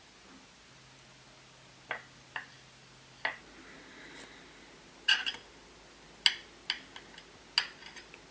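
Metal butter knife and tableware clinking on a ceramic plate as crackers are handled and spread: a scattered series of sharp clinks and taps, the loudest a quick cluster about halfway through.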